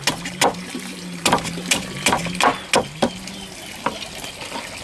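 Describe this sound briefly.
Machete chopping bamboo into pointed stakes on a concrete slab: sharp strikes in quick runs of several, with short pauses between.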